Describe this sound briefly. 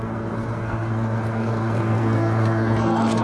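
WORX 24-volt 14-inch cordless electric lawnmower running steadily as it cuts grass, its motor and blade giving an even hum.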